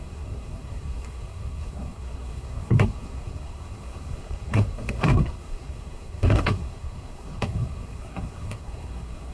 Šlavantai, Lithuania - Outdoor toilet cabin creaking in the wind
A combined stereo field and dual contact microphone recording of a wooden outdoor toilet interior, creaking against the pressure of wind. Contact microphone input is boosted, accentuating the character of wooden constructions brushing against each other.